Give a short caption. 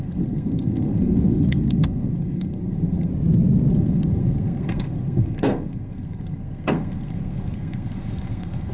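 Rain falling, heard from inside a car, with scattered drops ticking on the car body and glass.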